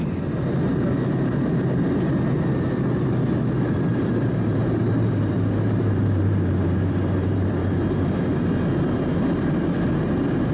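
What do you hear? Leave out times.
Cabin noise inside a Yakovlev Yak-42D in flight: a steady rush of air and engine noise from its three rear-mounted Lotarev D-36 turbofans.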